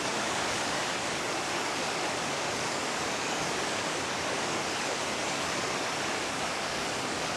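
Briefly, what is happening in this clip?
Steady, unbroken rush of Shirahige Falls, white water cascading over rocks into a fast river.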